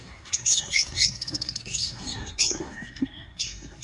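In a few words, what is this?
lovebird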